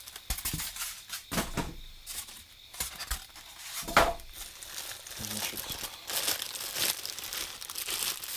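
Plastic packaging crinkling and rustling as new car speakers are unpacked and handled, with a few knocks in between, the loudest about four seconds in.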